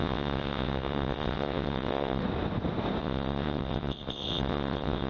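Riding on a Honda CBR250R at speed: wind rushing over the microphone, with the single-cylinder engine and tyre noise underneath as one steady, loud rush. About four seconds in there is a short break with a brief high beep-like tone.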